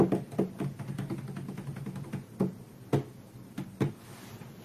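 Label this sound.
knocks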